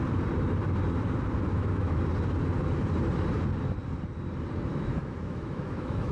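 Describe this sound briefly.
Road traffic mixed with the running jet engines of a taxiing Boeing 777-200F (GE90s): a steady rumble that swells and eases a few times.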